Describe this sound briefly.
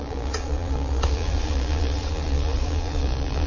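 Chopped spring onions sizzling in hot oil in a small stainless-steel saucepan, with a few sharp clinks of chopsticks against the pan while stirring. A steady hum runs underneath.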